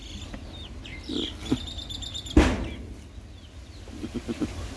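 Farmyard chickens clucking in short low pulses, with a bird's high chirp, and one sharp knock about two and a half seconds in.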